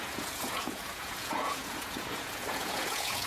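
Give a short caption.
Garden hose spray pattering steadily onto a wet brick patio and onto dogs, with several short, sharp splashes as the dogs snap and bite at the stream.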